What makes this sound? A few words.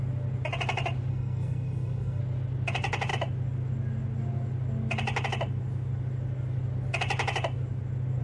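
animal call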